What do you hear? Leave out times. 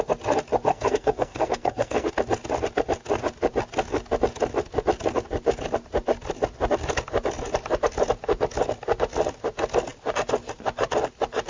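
Plastic Spirograph gear wheel driven around a toothed ring by a pen, its teeth clicking rapidly and unevenly against the ring while the pen tip scratches across the paper. It starts abruptly.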